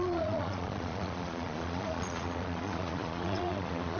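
Marker tip squeaking on a glass pane during drawing strokes: two short squeals, one at the start and one about three seconds in, over a low murmur of room noise.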